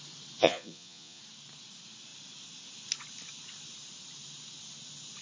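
A single short cough about half a second in, over a steady high insect-like hiss; a faint click follows a couple of seconds later and a small soft vocal sound comes near the end.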